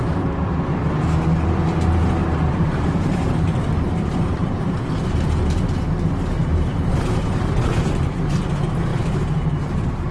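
Dennis Dart SLF single-deck bus's diesel engine running steadily as the bus drives along, heard from inside the passenger saloon, with road noise and occasional rattles from the body.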